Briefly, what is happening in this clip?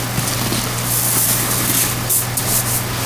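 Steady low hum under faint, scattered rustles and light clicks of hands handling things at close range.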